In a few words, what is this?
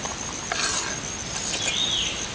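knife chopping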